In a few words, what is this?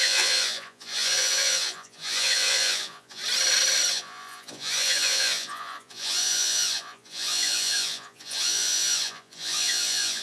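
scanner motor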